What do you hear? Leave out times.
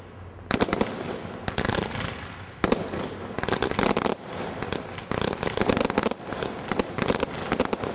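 Hercules Category 3 metal-cage combination Roman candle barrage firing a rapid run of shots into the air.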